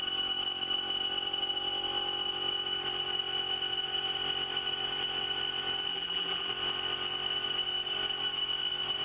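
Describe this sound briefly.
Laser fabric-cutting machine running.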